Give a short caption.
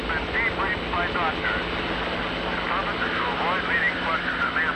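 Indistinct chatter of many voices over the steady drone of a helicopter engine.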